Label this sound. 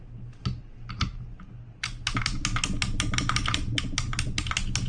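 fishing reel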